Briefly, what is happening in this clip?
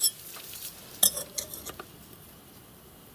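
Steel scriber scratching a marking-out line across the face of a model steam locomotive cylinder block, drawn along an engineer's square.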